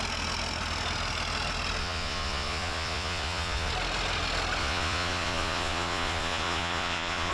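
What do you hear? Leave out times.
Farm tractor engines running with a steady low hum as light-decorated tractors drive past.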